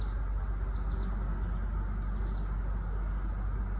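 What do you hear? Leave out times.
Steady low rumble of light distant traffic under a continuous high drone of cicadas.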